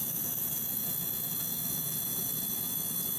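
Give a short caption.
Ultrasonic cleaning bath running while a small pump circulates water through its tubing: a steady hiss with a high-pitched whine over a low hum.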